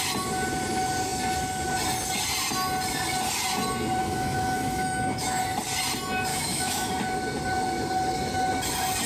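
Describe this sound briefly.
KRL TM6000 electric commuter train rolling slowly past.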